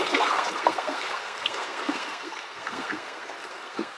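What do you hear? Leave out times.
Shallow creek babbling and trickling, a steady watery patter that slowly fades.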